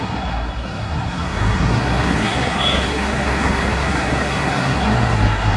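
A motor vehicle's engine running as traffic noise, a steady low rumble that swells about two seconds in and holds.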